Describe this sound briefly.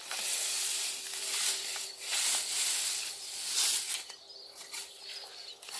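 Cut lucerne (alfalfa), slightly wilted, rustling and swishing as it is gathered and pitched onto a wheelbarrow with a hay fork, in repeated strokes.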